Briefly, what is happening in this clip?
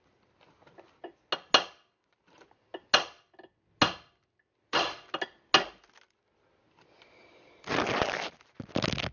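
Hammer striking a seized steel pin in a trailer hitch.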